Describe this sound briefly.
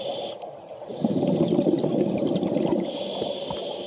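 Scuba regulator breathing underwater.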